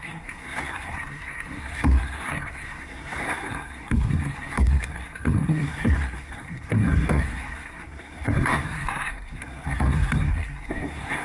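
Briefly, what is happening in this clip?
C1 sprint canoe being paddled hard, heard from a camera on the bow.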